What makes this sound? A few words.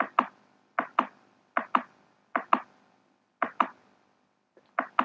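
computer mouse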